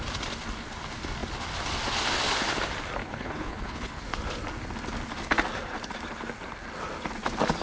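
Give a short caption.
Mountain bike being ridden on a dirt trail.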